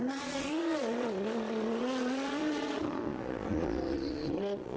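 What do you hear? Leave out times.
Several supercars accelerating hard along the road one after another. Their engines rev up and drop back again and again as they change gear, and the engine notes overlap as each car comes past.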